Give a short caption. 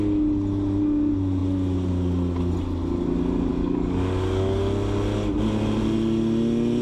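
Race car engine working hard on track.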